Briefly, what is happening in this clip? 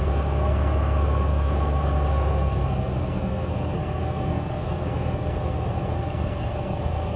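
Inside the cabin of a 2010 New Flyer DE40LFA diesel-electric hybrid bus under way.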